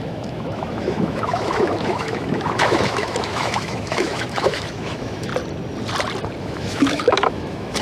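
River water splashing and sloshing in irregular bursts as a caught fish is released back into the flow, the loudest splashes about two and a half seconds in and again near the end.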